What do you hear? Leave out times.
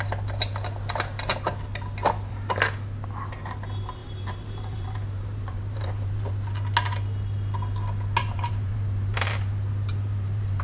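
Scattered small clicks and light knocks of a screwdriver and hard plastic parts as screws are undone and the casing of an electric iron is opened, over a steady low hum.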